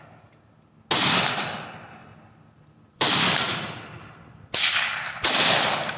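Four gunshots, each a sharp crack that trails off over about a second: one about a second in, one about three seconds in, then two under a second apart near the end.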